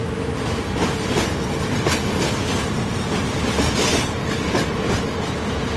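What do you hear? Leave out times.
Loaded coal wagons of a freight train rolling past, wheels clicking over rail joints with a steady wheel squeal.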